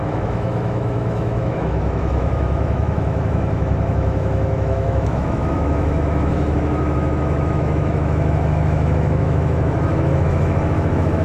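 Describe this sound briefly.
JR East KiHa 110 diesel railcar pulling away from a station and gathering speed, heard from inside the car. The engine drones steadily over the rumble of the running gear, and its tone climbs as the train accelerates.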